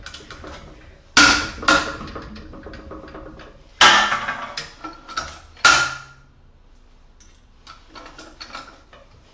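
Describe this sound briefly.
Sharp metal clanks and knocks with a brief ringing after each, irregular and in two clusters with a quieter pause between, as a carbon-steel stem is worked and bent in a cast bench vise.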